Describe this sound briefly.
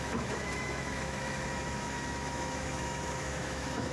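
Heavy construction machinery running.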